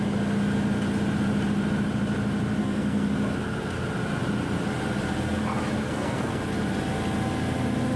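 Excavator's diesel engine and hydraulic system running steadily as the boom moves a hydraulic wedge rock splitter into position, a loud steady hum with a fainter whine above it. The engine note eases slightly about three and a half seconds in and picks up again near the end.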